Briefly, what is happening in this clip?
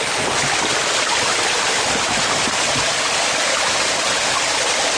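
Steady rushing of a stream, an even hiss of flowing water.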